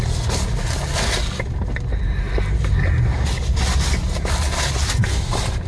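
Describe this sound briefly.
A man chewing a mouthful of crispy fish burrito close to the microphone.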